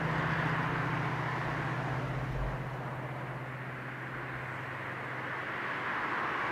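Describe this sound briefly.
Distant vehicle noise: a rumbling hum that swells and fades in slow waves, from the far-off train and road traffic.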